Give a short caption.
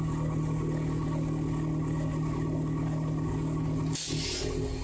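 Egg tray pulp-molding machine running with a steady low motor hum.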